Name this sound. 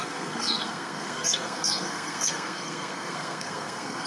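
monkey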